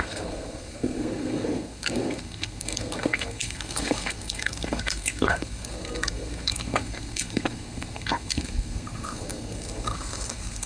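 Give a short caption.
Close-up chewing of sour sugar-coated Fini gummy candies picked up on a binaural microphone: a steady run of many small, irregular mouth clicks and smacks.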